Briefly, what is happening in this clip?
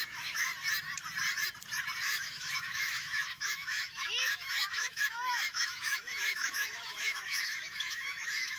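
A large flock of helmeted guineafowl calling all at once: a dense, unbroken chorus of many short, overlapping calls.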